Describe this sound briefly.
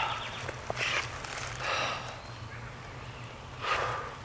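Intermittent rustling and brushing of leaf litter and brush, from footsteps through woodland undergrowth and the handling of a dead wild turkey gobbler's feathered body. There are several short rustles.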